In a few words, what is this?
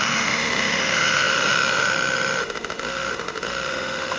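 dirt bike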